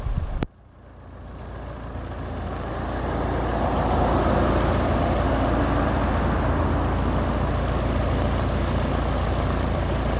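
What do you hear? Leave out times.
Piper PA-28 Cherokee Warrior's piston engine running at low power with its propeller turning.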